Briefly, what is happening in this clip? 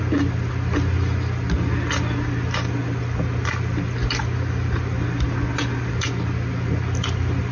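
Eating siomai with chopsticks close to the microphone.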